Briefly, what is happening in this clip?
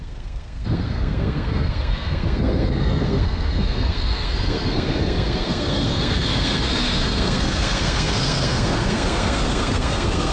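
A twin-engine jet airliner on low final approach overhead.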